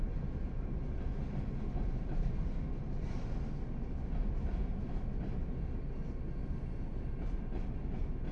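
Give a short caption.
Freight train of Herzog ballast hopper cars rolling past, heard from inside a car: a steady low rumble of wheels on rail.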